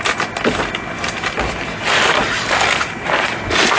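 Footsteps stepping down from a van and crunching across gravel, with irregular clicks and scrapes that grow louder about two seconds in and near the end.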